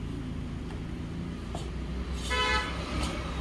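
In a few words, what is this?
vehicle horn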